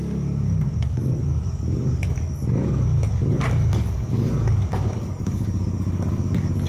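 Small motorbike engine running at low speed as it rides in, its pitch rising and falling, with several sharp knocks of a basketball bouncing on the concrete court.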